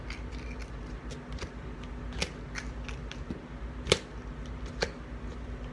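Hands working paper craft pieces on a paper-plate model: scattered small clicks and paper rustles, with a few sharper snaps about halfway through and near the end.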